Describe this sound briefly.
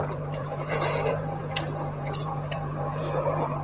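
Close-miked chewing and wet mouth sounds of a person eating by hand, with many short irregular clicks and a few soft smacks, over a steady low electrical hum.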